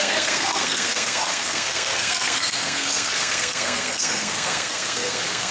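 Steady rush of brown floodwater running along a flooded street, with faint voices.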